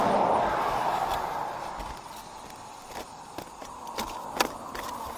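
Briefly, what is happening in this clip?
Cars passing on the road, their tyre noise swelling and fading.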